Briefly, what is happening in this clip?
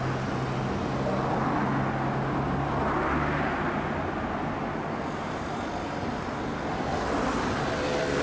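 Tosaden streetcar running.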